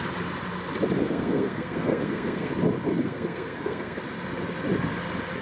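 Kubota DC-105X rice combine harvester running steadily while cutting rice, its engine a constant low drone. Wind gusts buffet the microphone several times.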